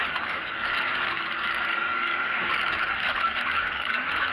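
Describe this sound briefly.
Off-road car's engine running hard as the car drives over a rough dirt track, heard from inside the cabin, with frequent knocks and rattles from the bumpy ground.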